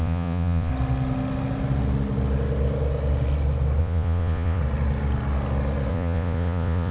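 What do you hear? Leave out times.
A large engine running steadily at a constant idle speed, with a deep even hum and fainter tones above it that slowly rise and fall.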